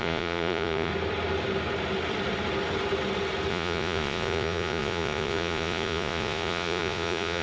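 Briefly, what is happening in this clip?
Milling machine running, its cutter taking a 1.5 mm roughing pass along a steel beam under power feed: a steady machine hum with the grinding of the cut.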